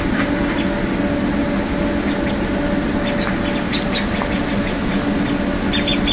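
Steady low hum of the stationary Indian Pacific passenger train idling at the platform, several even tones held unchanged. A short burst of rapid high chirps comes near the end.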